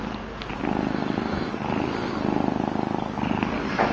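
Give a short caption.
Tabby kitten purring close up, the purr swelling and easing with each breath.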